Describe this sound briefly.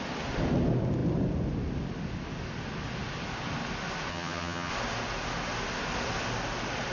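Supermarket aisle ambience picked up by a handheld camera on the move.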